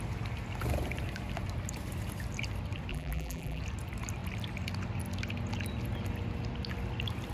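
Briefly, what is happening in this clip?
Small birdbath fountain trickling and bubbling over the stones, with a steady low hum under it. House sparrows chirp and splash in the first part.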